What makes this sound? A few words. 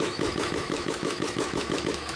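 paintball marker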